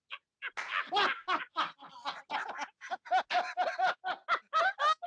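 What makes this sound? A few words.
laughter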